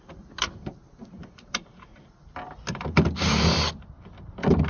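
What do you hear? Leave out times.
Light clicks and rattles of the tailgate latch parts being handled.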